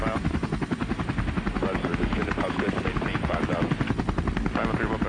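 Helicopter running with a fast, steady rotor chop.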